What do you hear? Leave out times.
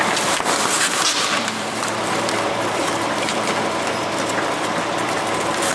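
Twin-shaft shredder crushing smartphones: loud crunching and cracking that thins out into a few separate cracks.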